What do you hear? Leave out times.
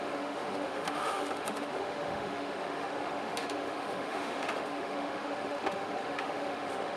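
Scattered light clicks and taps of a cordless phone base's plastic housing and circuit board being handled during disassembly, over a steady background hum.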